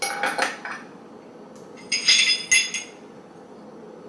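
Shards of broken glass clinking as they are picked up off a tile floor and dropped into the broken blender jar, in two short runs of clinks: just after the start and again about two seconds in.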